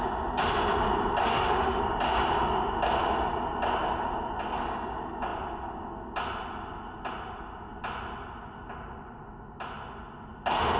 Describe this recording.
Wind in a construction barrier, an old thread hits the grid. Audiotalaia contact microphones.